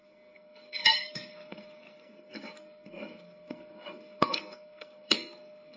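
A metal fork clinking and scraping against a ceramic plate while cutting and picking up food. There is a sharp ringing clink about a second in and two more near the end, with lighter taps between.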